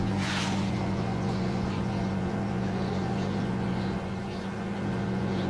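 Steady low hum of an aquarium's running pump and filter equipment, under a light hiss. A single brief soft swish comes about half a second in.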